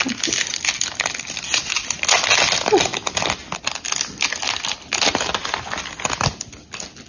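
Foil wrapper of a baseball card pack crinkling and tearing as it is pulled open by hand. The crackling dies away about seven seconds in.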